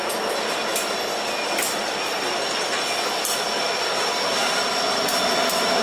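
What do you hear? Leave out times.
Diesel freight locomotives passing at close range, among them a GE B40-8W, an EMD SD70ACu and a GE C40-8: engines running and wheels rolling on the rails in a loud, steady mix. A thin, steady high whine runs through it, with irregular wheel clicks on the track.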